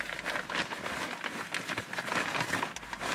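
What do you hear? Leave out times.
Rustling and crinkling of clothes, a box and a reusable tote bag as items are handled and packed, with irregular small knocks and clicks throughout.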